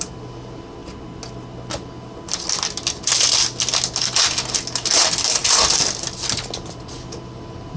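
Foil trading-card pack wrapper being torn open and crinkled by hand, a dense crackling rustle that starts a couple of seconds in and dies away about a second before the end.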